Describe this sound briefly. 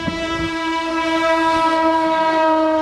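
Indian Railways train's locomotive horn held in one long blast, growing louder as the train approaches.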